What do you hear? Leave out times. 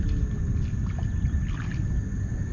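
Outdoor mangrove-shore ambience: a low, uneven rumble of wind on the microphone, with a steady high-pitched insect drone and a few faint clicks.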